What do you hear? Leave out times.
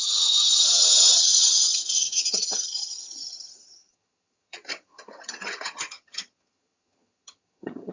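Angle grinder clamped in a bench vise, running steadily while rusty metal gun parts are held against its spinning wheel.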